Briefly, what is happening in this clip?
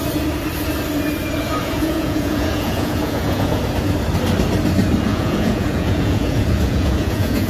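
Union Pacific double-stack intermodal train cars rolling by, wheels clattering on the rails, with a steady squeal from the wheels.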